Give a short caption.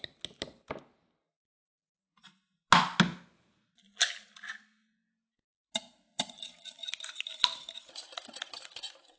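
Food-preparation sounds of a banana and egg batter being made. A metal utensil mashes a ripe banana in a glass bowl, with rapid clinks against the glass.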